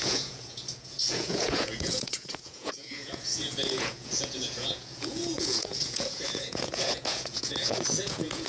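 Low voices and whispering, broken by scattered short clicks and taps.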